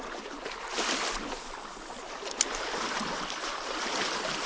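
Small trout stream's water running and splashing close by, swelling and easing, with one sharp click about two and a half seconds in.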